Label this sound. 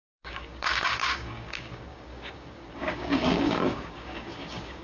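toy gun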